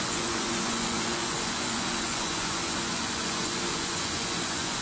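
Puffed rice snack production line running: a steady machine hiss with a constant low motor hum, unchanging throughout.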